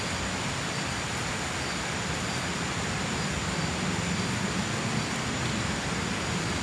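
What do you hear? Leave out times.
A steady low droning rumble under an even hiss that holds level throughout, with a faint steady high tone above it.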